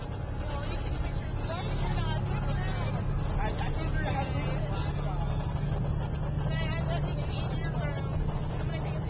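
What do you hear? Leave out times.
A motor coach heard from inside its cabin while driving, with a steady low rumble of engine and road. Indistinct passenger voices run over it.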